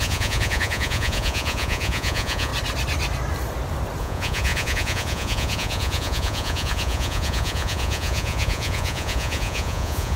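Hand-drill friction fire: a long wooden spindle twirled back and forth between the palms, the hands rubbing down the shaft and its tip grinding into the hearth board with a rapid, even rasping. It breaks off for about a second around three seconds in, then carries on.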